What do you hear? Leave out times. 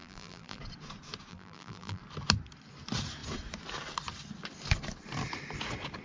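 Scattered clicks and knocks of hand work on truck parts: plastic and metal pieces being handled and fitted.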